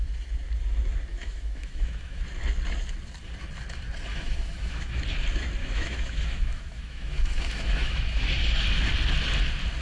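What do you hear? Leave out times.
Wind buffeting the microphone over the scraping hiss of skiing down a snow slope.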